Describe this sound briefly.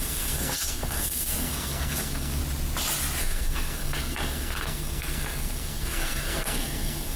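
Thick pages of a paperback colouring book being turned by hand: soft paper rustles and swishes in several short bursts, over a faint low hum.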